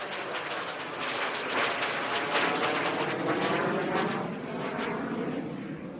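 BAC Jet Provost's Viper turbojet passing overhead. The jet noise builds to a peak about two and a half to three and a half seconds in, then eases off as the aircraft moves away.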